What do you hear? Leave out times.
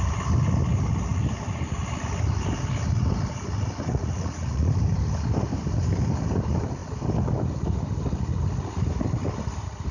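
Engine and road noise from inside the open, canopied passenger area of a moving truck. It is a heavy low rumble that rises and falls.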